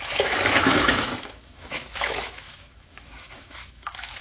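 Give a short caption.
A large soapy sponge is squeezed and released in a basin of sudsy water.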